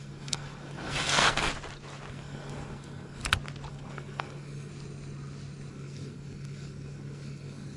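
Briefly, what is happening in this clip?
A light spinning rod being cast.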